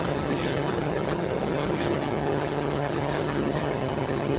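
A city tram rolling past close by: a steady rumble with its wheels clicking irregularly over the track, and a thin, high wheel squeal beginning near the end.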